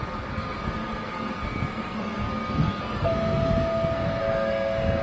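Electric locomotive rolling slowly past: a low uneven rumble under a thin, steady high whine. Two lower steady tones join in a little past halfway.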